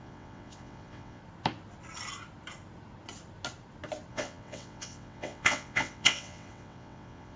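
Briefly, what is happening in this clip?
Metal kitchen utensils and dishes clattering.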